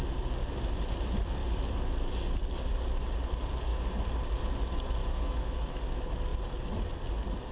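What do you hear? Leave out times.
A car driving on a wet road, heard from inside the cabin: a steady, deep rumble of engine and tyre noise with no change in pace.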